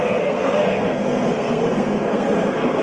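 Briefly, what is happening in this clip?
Several sprint cars' V8 engines racing on a dirt oval. Their pitches rise and fall as the throttles open and close through the turns.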